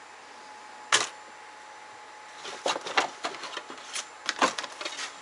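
Small tools and parts handled on a workbench: one sharp click, then from about halfway a flurry of irregular clicks and light knocks as things are picked up and moved about.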